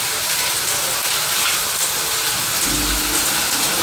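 Zucchini rounds dredged in flour sizzling as they fry in hot oil in a pan, a steady hiss scattered with small crackles and pops. A low hum comes in about three seconds in.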